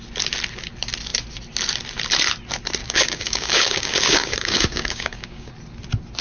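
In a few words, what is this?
card pack wrapper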